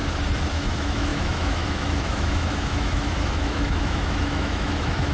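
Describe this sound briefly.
A car engine idling steadily: a low, even rumble.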